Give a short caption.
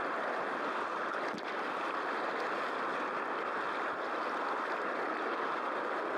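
Rushing whitewater of a mountain river, heard close up from a camera on a kayak's deck.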